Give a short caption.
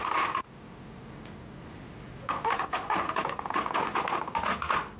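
Vegetables being shredded on a plastic mandoline slicer's julienne blade.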